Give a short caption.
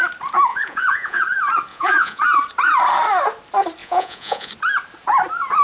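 Litter of 16-day-old Rhodesian Ridgeback puppies whimpering and squeaking in many short, overlapping high calls, calling for their mother to feed them.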